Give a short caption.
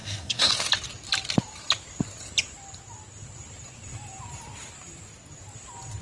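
Birds' wings flapping and scuffling on a nest of sticks in three bouts.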